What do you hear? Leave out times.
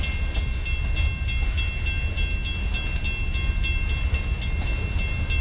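Freight train cars (covered hoppers, coil cars and tank cars) rolling past with a steady low rumble. Above it runs a fast, even ringing, from the grade-crossing bell.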